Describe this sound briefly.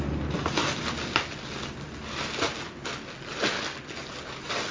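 Clear plastic packaging crinkling and rustling in irregular crackles as it is handled and pulled off a parcel box.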